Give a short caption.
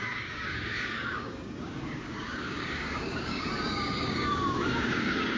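Steel inverted roller coaster train rushing through a loop overhead.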